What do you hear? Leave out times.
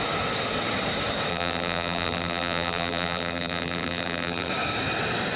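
F-35A Lightning II's single F135 turbofan running at ground idle: a steady rush of jet noise with a steady high-pitched whine over it.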